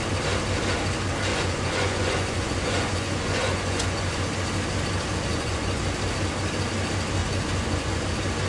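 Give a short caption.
A vehicle engine idling steadily while it charges a flat truck battery through jumper cables. Faint irregular ticking and rattling comes and goes over it.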